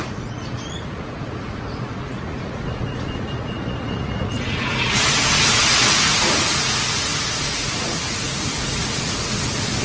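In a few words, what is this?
wok ladle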